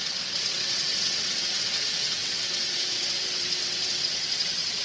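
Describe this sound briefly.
N scale model freight train running on its track: a steady hiss from dozens of small freight-car wheels rolling on the rails, with a faint motor hum that comes and goes.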